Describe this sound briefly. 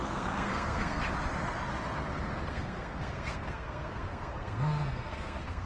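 Road traffic on a nearby road.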